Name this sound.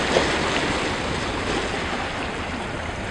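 sea waves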